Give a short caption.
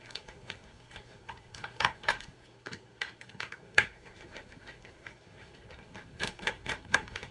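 Irregular light clicks and taps of a mini Phillips screwdriver backing out the four small screws that hold a laptop's hard-drive caddy. The screws are set down on the Dell Inspiron 5758's plastic bottom case.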